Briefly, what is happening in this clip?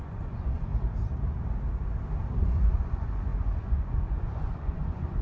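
Car driving along a city street: a steady low rumble of road and engine noise.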